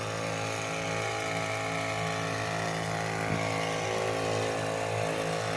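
Motor of a powered backpack crop sprayer running steadily while it sprays, a constant hum made of many even tones that holds one pitch throughout.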